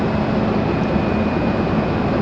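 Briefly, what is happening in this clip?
Boeing 737 jet engines at takeoff power, a loud dense roar as the airliner lifts off.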